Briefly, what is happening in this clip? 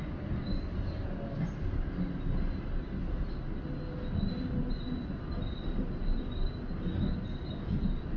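Cabin noise of a moving Mitsubishi Crystal Mover rubber-tyred people-mover train: a steady low rumble with a faint high-pitched whine.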